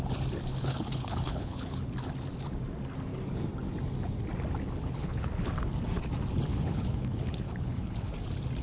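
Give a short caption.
Wind buffeting the microphone: a steady low rumble, with choppy lake water lapping and a few faint clicks.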